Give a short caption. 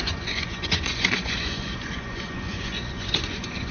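Cardboard box of framer's points being handled and opened by hand: scattered rustling, scraping and small clicks.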